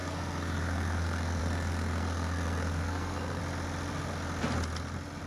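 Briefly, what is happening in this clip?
Ford 555 backhoe-loader's engine running steadily at a low, even speed while the machine moves and works its hydraulics.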